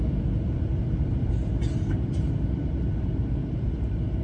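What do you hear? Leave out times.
Jet airliner cabin noise on approach: a steady rumble of the engines and airflow past the fuselage, with a few steady hum tones running through it.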